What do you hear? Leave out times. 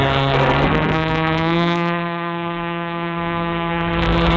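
Wind rushing over a wing-mounted camera on a delta-wing RC plane in flight, with the plane's pusher propeller motor droning along.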